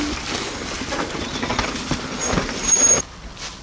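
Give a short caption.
Mountain bikes rolling down a rocky dirt trail: tyres crunching over stones and roots.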